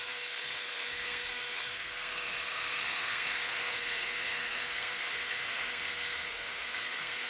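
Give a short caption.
Angle grinder cutting through the steel shackle of a Master Lock combination padlock: a steady motor whine over a harsh grinding hiss.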